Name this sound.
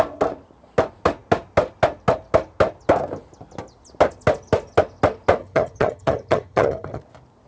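hammer on copper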